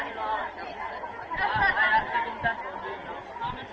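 Indistinct voices of players and spectators calling out and chatting during an amateur football match, with one louder, higher call a little under two seconds in.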